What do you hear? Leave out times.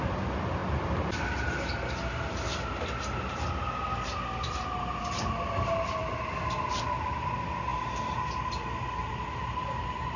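Toei Mita Line 6500-series subway car running, heard from inside: a steady rumble of wheels and running gear.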